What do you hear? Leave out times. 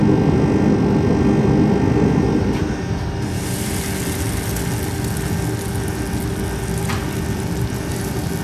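Forge fire roaring steadily with a constant hum.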